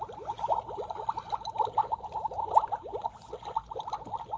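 Rapid, continuous bubbling and gurgling from the Beast Lab Shark Beast Creator toy's heated chamber as the mixture inside steams.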